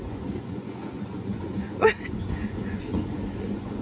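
Outdoor background noise: a steady low murmur of indistinct voices and distant traffic, with one short rising call about two seconds in.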